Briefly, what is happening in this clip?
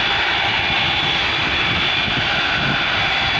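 Airbus A330-300's twin turbofan engines running at taxi power as the airliner taxis: a steady rush of engine noise with a high whine on top.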